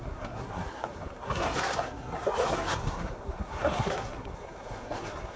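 River water sloshing and splashing around a person wading chest-deep, in a few louder surges, over a low rumble of wind on the microphone.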